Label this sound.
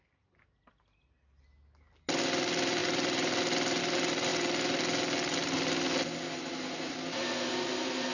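jigsaw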